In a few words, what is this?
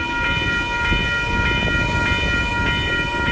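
crossing bell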